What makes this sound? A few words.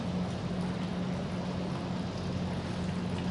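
background hum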